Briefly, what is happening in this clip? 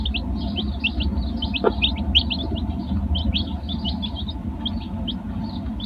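Newly hatched chicks peeping continuously.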